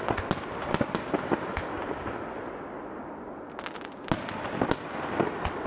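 Aerial firework shells bursting in quick succession, sharp bangs over a crackling haze of stars. The bangs thin out midway, then two loud bangs come about four seconds in.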